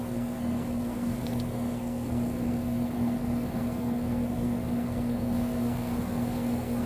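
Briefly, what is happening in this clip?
Outdoor unit of a heat pump / air conditioner running, its compressor and condenser fan making a steady hum with a strong low tone, the fan discharge partly restricted by a charging jacket over the top. The hum grows slowly louder, with a couple of faint clicks.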